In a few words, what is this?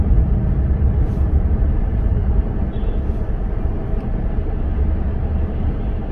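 car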